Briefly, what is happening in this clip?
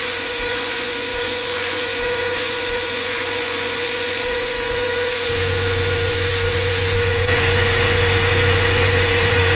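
Media blasting cabinet in use: the compressed-air blast gun hissing steadily as it strips paint from a steel panel, over a steady tone.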